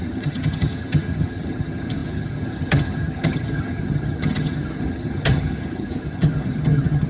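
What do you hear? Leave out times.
Computer keyboard being typed on: irregular, scattered key clicks.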